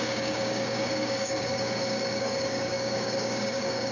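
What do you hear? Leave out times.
Clausing metal lathe running at a spindle speed of about 700 rpm with a steady whine, taking a slow-feed trial cut on a brass bushing.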